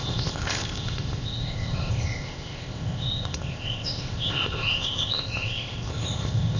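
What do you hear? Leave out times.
Small songbirds singing in woodland.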